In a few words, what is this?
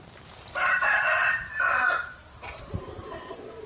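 chicken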